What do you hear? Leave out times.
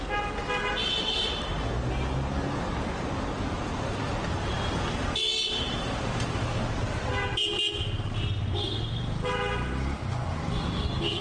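Street traffic.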